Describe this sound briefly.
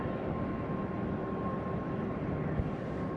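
Airbus A320neo's twin turbofan engines at takeoff thrust during the takeoff roll.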